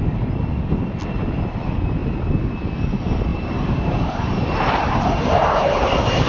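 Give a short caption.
Single-engine jet noise from an F-35C's turbofan.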